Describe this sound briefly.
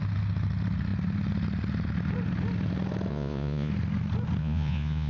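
An emergency vehicle's engine idling with a steady low hum. A dog barks at intervals over it.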